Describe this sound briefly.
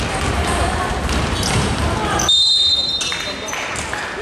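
Basketball being dribbled on a wooden court in a large hall, under players' shouts and chatter.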